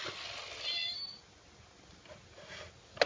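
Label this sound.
coin bank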